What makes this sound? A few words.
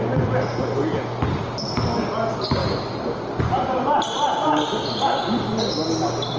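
basketball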